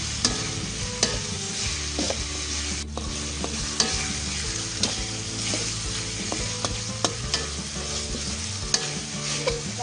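Metal spatula scraping and clinking against a metal wok while stirring chopped tomatoes and spice paste that sizzle steadily in hot oil; the spatula strikes come at irregular intervals, roughly once a second.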